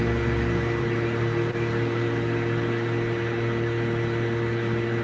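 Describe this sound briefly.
Steady electrical hum made of a few fixed low tones.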